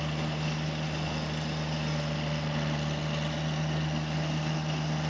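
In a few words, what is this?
engine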